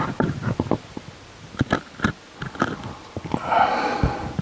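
Scattered small clicks, knocks and scrapes of equipment being handled, with a short rush of breathy noise about three and a half seconds in.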